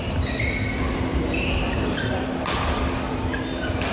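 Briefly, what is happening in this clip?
Badminton rally: a few sharp racket-on-shuttlecock hits.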